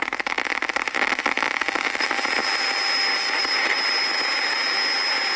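Trailer sound-design noise: a loud, steady rushing sound, crackling at first. A thin high tone enters about two seconds in, and the whole sound fades out right at the end.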